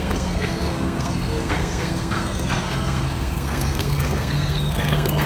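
Footsteps of canvas sneakers on brick paving, brisk and even at about two steps a second.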